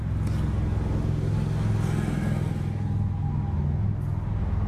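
An engine running steadily close by, a loud, even low hum that holds without change.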